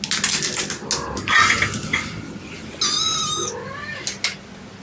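A young kitten meows once, a high cry of under a second about three seconds in. Before it come a few light knocks and rustles of things being handled.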